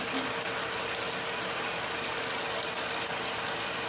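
Ocean water pouring steadily from a plastic gallon jug into a plastic tub of hot lye solution, splashing and bubbling into the liquid.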